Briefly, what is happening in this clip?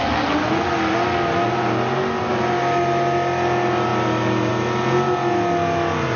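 Drag-racing first-generation Chevrolet Camaro's engine running loudly at the starting line with a steady rumble.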